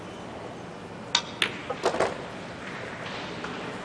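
A pool shot: the cue tip strikes the cue ball and the balls knock together, four sharp clicks over about a second, against quiet arena ambience.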